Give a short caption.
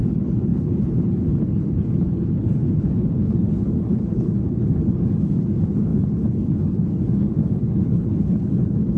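Steady cabin noise of a Boeing 737-800 heard from a window seat over the wing: its CFM56 jet engines running at low thrust as the airliner taxis onto the runway before the takeoff roll.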